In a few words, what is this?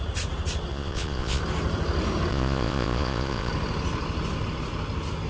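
diesel engine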